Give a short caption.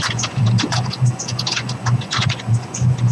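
Typing on a computer keyboard.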